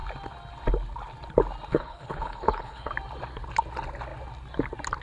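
Pool water sloshing and splashing right against an action camera held at the surface, with irregular slaps and bumps over a low rumble of water moving against the mic.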